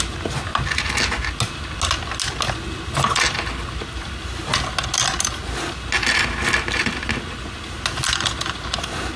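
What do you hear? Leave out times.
Light, irregular clicks and taps of small hard plastic pieces: miniature toy eggs being set one by one into the door rack of a plastic toy refrigerator.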